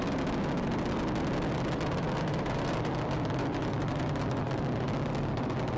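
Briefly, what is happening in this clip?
Space Shuttle Discovery's solid rocket boosters and main engines firing during ascent: a very loud, steady rocket rumble.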